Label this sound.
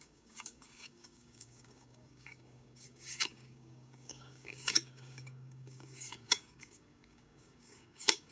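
booster pack wrapper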